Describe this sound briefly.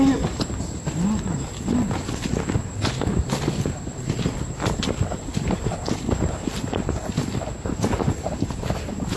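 Footsteps of several people in rubber boots walking a muddy, leaf-covered trail, an uneven run of soft scuffs and squelches.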